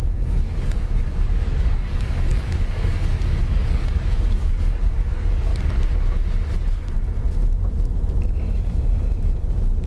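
Road noise heard from inside a small Honda car driving on an unpaved road: a steady low rumble from the tyres and engine, with a few faint ticks.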